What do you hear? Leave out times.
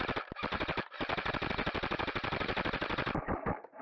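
Airsoft rifle firing on full auto.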